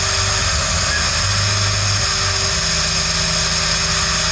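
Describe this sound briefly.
Tormach 440 CNC mill running as it machines an aluminium plate: a steady whine from the spindle and drives over a constant hiss.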